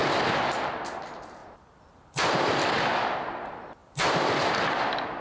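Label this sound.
rifle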